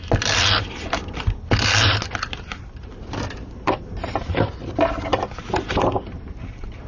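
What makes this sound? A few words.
tape runner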